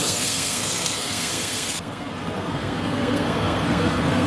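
Blended tomato sauce sizzling as it is poured into hot oil in a pan. A loud, bright hiss that thins out about two seconds in, leaving a softer, steady frying noise.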